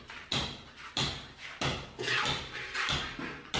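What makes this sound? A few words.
hammer and chisel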